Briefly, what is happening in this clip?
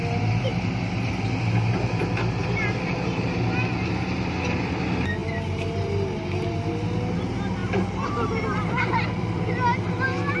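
Diesel engine of a Caterpillar 312 hydraulic excavator running steadily with a low hum while it digs.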